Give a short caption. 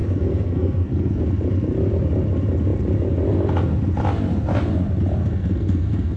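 Pit bike engines idling steadily with a deep, even rumble.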